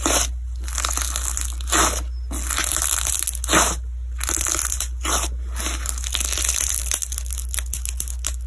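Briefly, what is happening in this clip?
Peach jelly slime with melamine-sponge 'fruit flesh' pieces being squeezed and pressed between the hands, crunching and crackling in repeated squeezes with short pauses between them. A low steady hum runs underneath.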